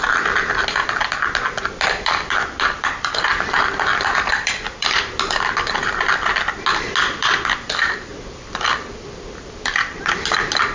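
Metal spoon stirring a thick, sticky cocoa-and-oat paste in a small ceramic bowl: rapid clicks and scrapes of the spoon against the bowl as the cocoa lumps are worked out. The stirring eases off briefly about seven and a half seconds in, then resumes.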